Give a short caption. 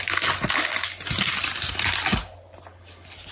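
Plastic trading-card sleeves crinkling and rustling as Pokémon cards are handled and slid in and out of them, with scattered small clicks.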